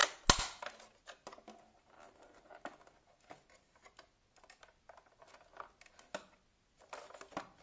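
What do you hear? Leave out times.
Hands handling plastic toy vehicles in a cardboard box: scattered clicks and taps of plastic.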